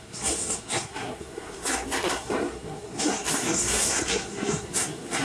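R62A subway train pulling into an elevated station, its wheels clattering over the rails with irregular sharp clacks over a steady rumble. It gets louder from about two seconds in as the cars pass close by.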